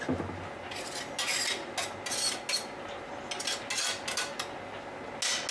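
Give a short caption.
A knife blade scraping grated fresh ginger off a fine metal rasp grater into a bowl. Several short metallic scrapes sound.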